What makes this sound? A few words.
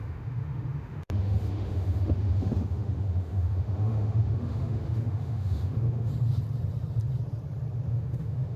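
rumble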